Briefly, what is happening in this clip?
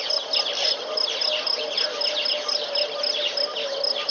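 Wild natural soundscape: insects trill with a steady, fast, high pulse while birds chirp.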